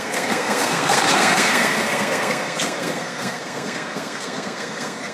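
Roller coaster car running along steel track with a rumbling, rattling wheel noise that swells loudest about half a second in as it passes near, then settles to a steady rumble; a single sharp clack about two and a half seconds in.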